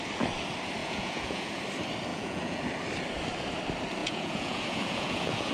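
Steady rushing of a small stream running over a riffle, with a few light knocks near the end as the camera is handled.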